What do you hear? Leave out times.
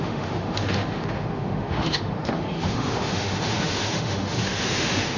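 Clear plastic bag crinkling and rustling as hands pull it off a plastic mosquito killer lamp, with a few small handling clicks.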